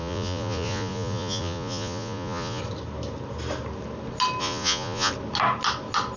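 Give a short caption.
Metal spoon working avocado flesh in a ceramic bowl.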